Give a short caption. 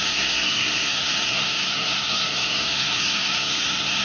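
Ultralight trike's engine and propeller running at a steady cruise: a continuous, unchanging drone with a strong hiss over it.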